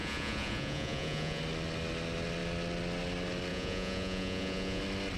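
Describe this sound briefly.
Hercules W2000's single-rotor Wankel engine under way, pulling the motorcycle up through the gears.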